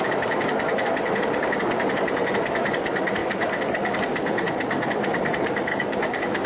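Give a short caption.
A 1-inch scale 0-4-0 live steam switcher locomotive running along the track, a steady rapid mechanical clatter.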